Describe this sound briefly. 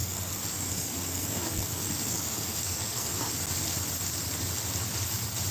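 Pancakes and sliced sausage sizzling on a hot griddle: a steady, even hiss with a low hum underneath.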